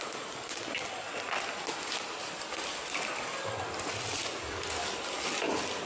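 Small campfire of dry twigs burning, with scattered sharp crackles and pops over a faint hiss.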